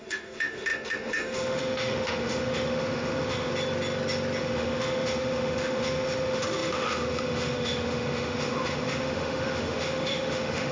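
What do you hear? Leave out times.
Hammer blows on steel with a high ringing note.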